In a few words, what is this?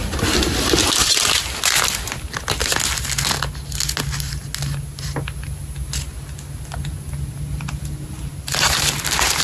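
food packaging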